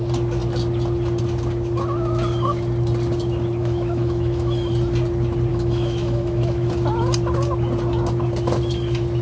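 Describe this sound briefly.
A small flock of hens clucking softly, short scattered calls one after another, as they peck feed from a hand.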